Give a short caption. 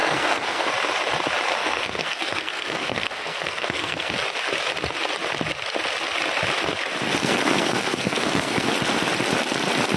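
Heavy rain pouring down: a dense, steady patter of drops striking plastic sheeting and leaves.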